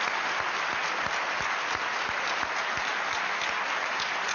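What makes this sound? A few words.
audience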